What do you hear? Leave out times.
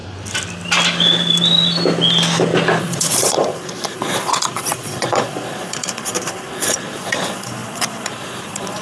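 Hand tools being handled on a wooden beam: a steel square and ruler clicking and clinking against the wood, with pencil marking and scattered light knocks. A faint steady low hum runs underneath.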